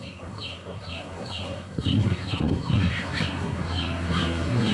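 A chick peeping over and over: short high notes that fall in pitch, about two a second. Around two seconds in come a few sharp knocks from plastic model-railway track pieces handled on the wooden board, and a low hum grows louder near the end.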